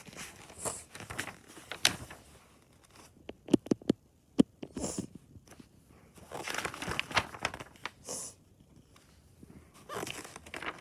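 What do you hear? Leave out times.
Paper pages of a picture book rustling as they are handled and turned, in irregular bursts with a few sharp taps.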